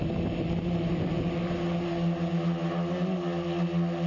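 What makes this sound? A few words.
quadcopter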